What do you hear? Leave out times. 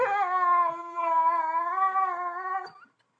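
A dog howling.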